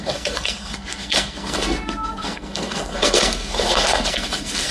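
Cardboard box flaps being opened and handled: a string of rustles, scrapes and crackles of stiff cardboard.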